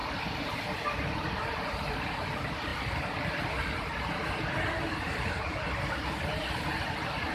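Heavy floodwater pouring through the open spillway gates of a masonry dam and churning in the pool below: a steady, unbroken rush of water.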